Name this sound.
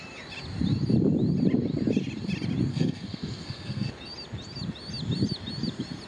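bird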